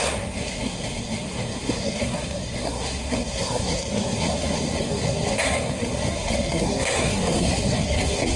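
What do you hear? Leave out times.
Narrow-gauge steam locomotive approaching.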